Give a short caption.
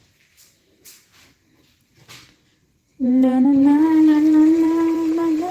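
Chicken pieces sizzling in their own juices in a stainless steel pot, stirred with a wooden spoon.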